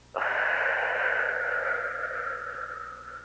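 A long, forceful breath out through the mouth, close on a clip-on microphone: it starts suddenly under half a second in and fades away over about three seconds. It is the Pilates exhale that drives the lift of arms and leg.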